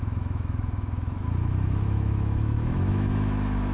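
Can-Am Ryker three-wheeled motorcycle engine running at low speed. Its pitch climbs about one and a half seconds in and again near three seconds as the revs rise.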